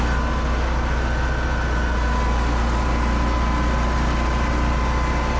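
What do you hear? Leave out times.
U650 tractor's four-cylinder diesel engine running steadily at working speed while pulling a planter, heard from inside the cab, with a deep hum and an even level throughout.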